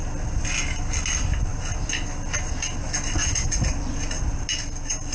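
Tools and metal fittings clinking and tapping as a drain chamber is worked on by hand: irregular sharp clicks, sometimes several a second, over a low steady rumble.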